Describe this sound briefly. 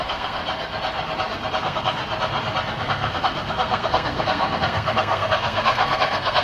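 Model steam locomotive's sound running as it pulls its train.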